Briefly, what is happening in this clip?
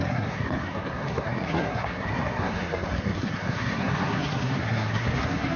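Shallow stream rushing over pebbles and gravel, with wind buffeting the microphone and a low steady hum underneath.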